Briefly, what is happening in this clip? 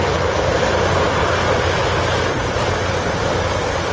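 Caterpillar 6015B mining excavator's diesel engine running steadily under load as the machine digs and loads, a deep, continuous rumble.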